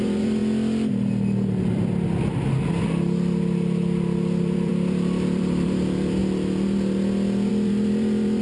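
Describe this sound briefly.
Super Street stock car's engine heard loud from on board at race pace.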